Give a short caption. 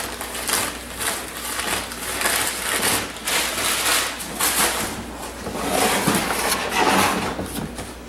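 Crumpled newspaper crackling and rustling.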